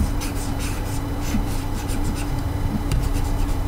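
Pen stylus scratching on a Wacom graphics tablet in short strokes while sculpting, with a sharper tap about three seconds in, over a faint steady low hum.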